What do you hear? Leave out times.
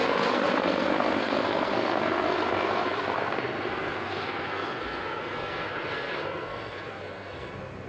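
Mil Mi-24P attack helicopter flying close, its turbine whine and main-rotor noise a continuous roar.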